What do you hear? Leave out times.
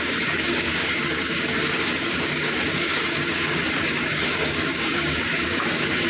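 Chicken strips, tofu and salted mustard greens sizzling steadily in hot oil in a frying pan, stirred and turned with a wooden spatula.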